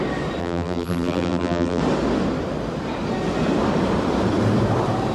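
Electric commuter train running into an underground station platform: a steady rumble of wheels on the track that grows louder about three and a half seconds in as the train comes alongside.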